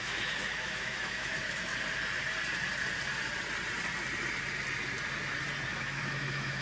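N-scale model freight train running on the layout: the small electric motors of its GEVO lead locomotive and GMD-1 helper whir steadily over the sound of wheels rolling on the track, with a low hum growing stronger in the second half as the locomotive comes past close by.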